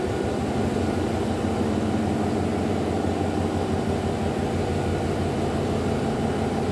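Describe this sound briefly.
Ship engine-room machinery running steadily: a dense, loud hum of engines and pumps.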